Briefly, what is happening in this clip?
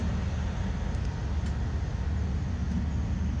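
GB Railfreight Class 66 diesel locomotive pulling away under power, its two-stroke V12 running with a deep steady drone, towing a Class 92 electric locomotive that rolls past on the rails.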